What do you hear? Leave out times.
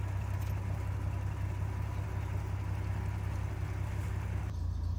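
Boat engine running steadily with a deep hum.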